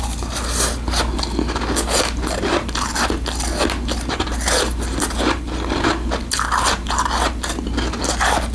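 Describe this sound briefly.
Person biting and chewing refrozen blended ice: a dense run of crisp crunches, one after another.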